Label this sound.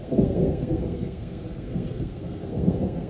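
rumble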